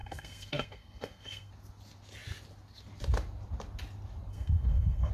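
Snow foam lance being fitted and screwed onto a plastic bottle: scattered plastic clicks and knocks, with low rumbling handling noise in the second half.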